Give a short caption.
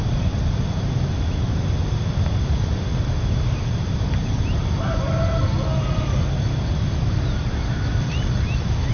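Riverbank outdoor ambience: a steady low rumble under a thin, steady high-pitched whine.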